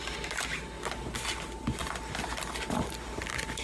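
Tarot cards being gathered up off a cloth-covered table by hand: soft sliding and rustling of card stock with a few light taps and clicks as the cards are stacked.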